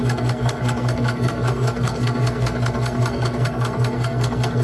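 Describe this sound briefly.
Electric sewing machine running at a steady speed, its needle stitching a long seam through dress fabric with a rapid, even rhythm over a steady motor hum.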